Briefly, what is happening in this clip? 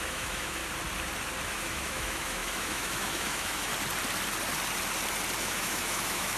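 A small stream running over rocks: a steady rush of water.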